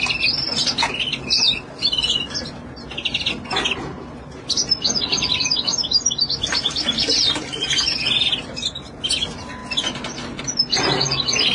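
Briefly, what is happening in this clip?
Many caged finches, canaries and goldfinches, chirping and warbling in fast overlapping calls.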